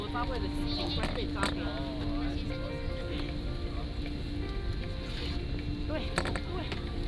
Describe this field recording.
At the airport, Go into the cabin